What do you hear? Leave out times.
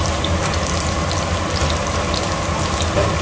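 Chopped garlic and onion start sizzling in hot oil in a nonstick pot.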